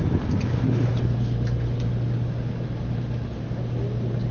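Steady low engine hum of a tour minibus, heard from inside its cabin, setting in about half a second in, with a few light clicks in the first two seconds.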